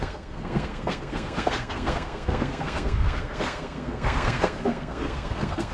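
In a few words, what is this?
wind and waves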